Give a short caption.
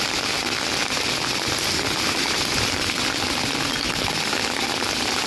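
Steady rain falling on a wet street and pavement, with many small raindrop taps scattered through it.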